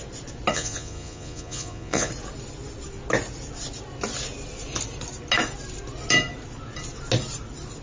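Wooden spoon stirring a crumbly mixture of ghee-roasted flour and powdered sugar in a glass bowl, knocking and scraping against the glass about once a second, some knocks ringing briefly.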